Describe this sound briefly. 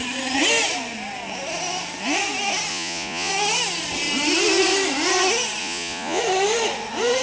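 Two-stroke nitro engines of 1/8-scale RC trucks revving hard and backing off again and again as the trucks are throttled through the corners and over the jumps.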